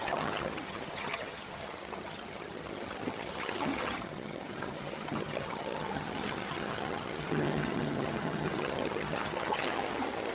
Sea (lapping)
Field-recording, Lapping, Sea, Waves